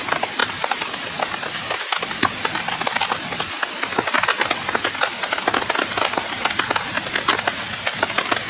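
Rain falling in a forest, heavy drops tapping irregularly on a tarp shelter overhead over a steady rain hiss, fading out near the end.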